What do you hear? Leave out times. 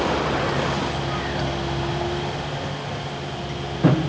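Narrow-gauge saddle-tank steam locomotive: a steady hum with a few clunks.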